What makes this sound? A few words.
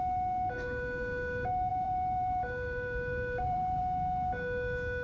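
crossing siren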